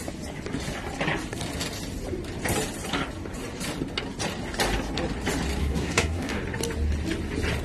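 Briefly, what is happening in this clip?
Wire shopping cart rattling and clicking as it is pushed along, with irregular clatters from its wheels and basket.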